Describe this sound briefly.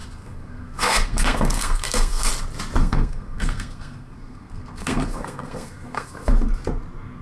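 Trading cards and a cardboard card box being handled on a counter: scattered clicks, taps and rustles.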